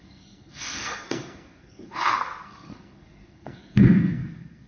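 Two heavy exhalations after the effort of squatting with a 40 kg kettlebell, then, about three-quarters of the way through, one loud thud as the kettlebell is set down on the floor.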